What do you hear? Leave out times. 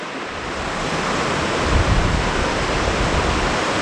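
Steady rush of the Abisko River's flowing water.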